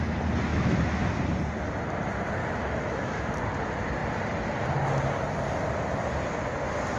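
Steady road traffic noise, an even rumble with no single event standing out.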